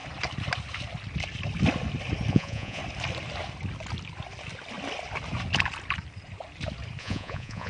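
Shallow muddy water splashing and mud squelching as hands grope in it and feet wade through, in irregular sloshes.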